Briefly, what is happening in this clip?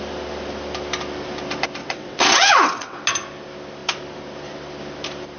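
Pneumatic wrench on an air hose run in two short bursts on the bolts of a sawmill cutter head, its pitch sweeping down and back up each time, with light metallic clicks of tools and parts between the bursts. A steady low machine hum runs underneath.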